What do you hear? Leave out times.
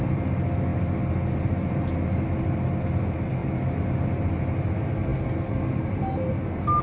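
Large John Deere tractor's diesel engine running steadily under way, heard as a constant drone inside the closed cab.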